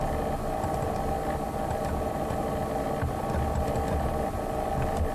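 Steady low hum of background noise with a few faint clicks of a computer mouse.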